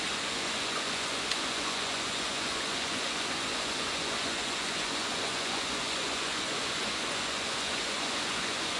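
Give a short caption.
Rocky forest stream rushing and splashing steadily, like a small waterfall, with a few faint knocks now and then.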